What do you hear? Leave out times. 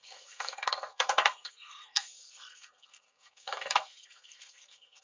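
Metal hand tools, a straightedge and a shovel, working wet cement mortar on a floor. There are a few short scrapes and clinks.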